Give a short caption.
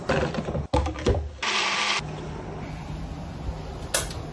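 Light clicks and knocks of kitchen handling around a plastic blender jar.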